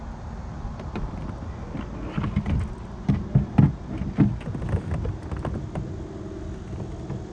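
Knocks and clunks of gear being handled in a fishing kayak, with a cluster of sharp knocks about two and a half to four and a half seconds in.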